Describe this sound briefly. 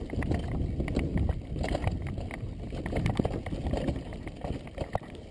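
Mountain bike running fast down a dirt forest trail: continuous tyre and trail noise, with frequent knocks and rattles from the bike over the bumps.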